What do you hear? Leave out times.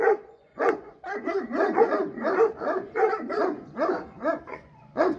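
A dog barking in rapid, continuous strings, with a few short breaks.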